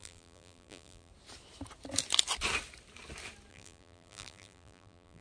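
Plastic snack wrapper crinkling and tearing in the hands, with crunchy chewing. The crackling is loudest from a little past one and a half seconds in for about a second and a half.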